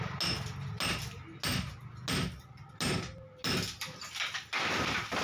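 Hammer striking a reinforced-concrete ceiling slab, about nine sharp blows in quick succession, chipping off old plaster and spalled concrete. Crumbling noise follows the blows and runs longer near the end.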